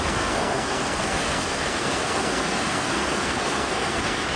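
Heavy tropical downpour: a steady, loud hiss of rain on a corrugated metal roof and pouring off its edges. The sound cuts out to silence for a moment near the end.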